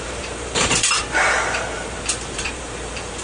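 A utensil knocking and scraping against a frying pan as raw eggs are spread over cooked greens and mushrooms. There are two sharp clinks about half a second in, a short scrape, then a few light ticks.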